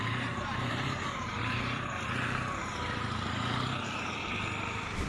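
Tracked all-terrain snow vehicle's engine running steadily as it works through deep snow, with a wavering whine above it. A short knock comes near the end.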